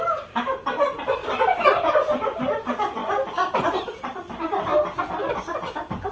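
Several voices chanting "parkour" over and over in a fast, choppy patter, fading toward the end.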